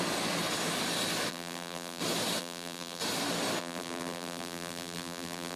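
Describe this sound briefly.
Airbus EC145 helicopter running on the ground with its rotor turning: the steady whine and rush of its twin turboshaft engines and rotor.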